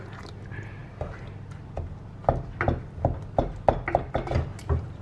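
Wooden spoon stirring a thick tomato and lentil mixture in a cooking pot, knocking against the pot's sides in a quick run of knocks, about three a second, from about halfway through.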